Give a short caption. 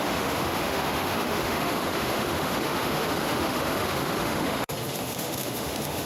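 Shallow mountain river rushing over rocks and boulders: a steady rush of water that shifts a little in level and tone a few times.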